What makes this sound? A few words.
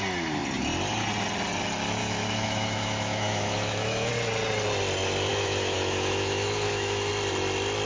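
chainsaw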